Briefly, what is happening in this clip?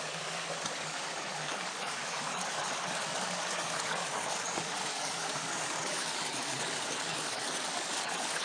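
Shallow creek running over bedrock ledges in small cascades: a steady rush of splashing water.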